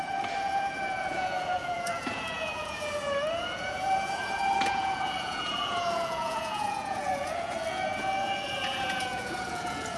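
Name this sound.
siren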